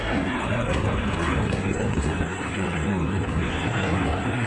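Steady road rumble and wind noise of a moving vehicle.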